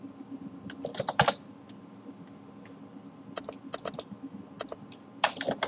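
Computer keyboard typing in several short bursts of clicks, as dimension values are keyed in.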